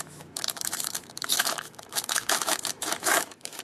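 A 2015 Upper Deck Football card pack's wrapper being torn open and crinkled by hand: a run of loud, rustling crackles from about half a second in until just before the end.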